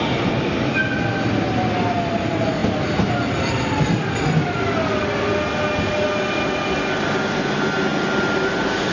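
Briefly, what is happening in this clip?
CP series 2240 electric multiple unit running into the platform and slowing.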